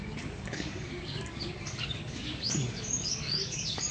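Small birds chirping in the background, a run of quick, high repeated chirps starting a little over halfway in, over a steady low background hum of outdoor noise.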